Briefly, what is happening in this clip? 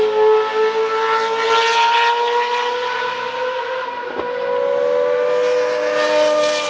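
A formula racing car's naturally aspirated V8 running at high revs on track. The note climbs and falls through gear changes.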